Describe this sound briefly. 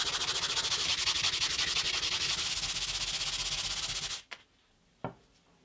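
Wooden knife handle being sanded by hand on a sheet of sandpaper.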